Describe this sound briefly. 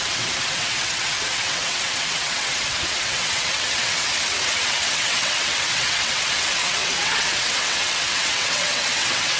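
Diced pork and chopped greens frying in oil in a steel wok: a steady sizzling hiss.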